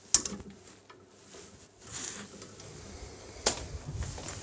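Two sharp clicks about three seconds apart, with rustling and scraping between them, as the old ABS wheel-speed sensor wiring and its clip are worked loose and pulled out at the top of the front suspension.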